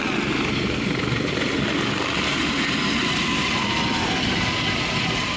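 Helicopter lifting off at full power: loud, steady rotor and turbine noise with a rapid beating of the main rotor blades.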